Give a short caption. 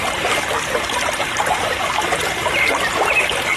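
A thin stream of water from a mini water pump trickling and splashing steadily into a shallow muddy puddle.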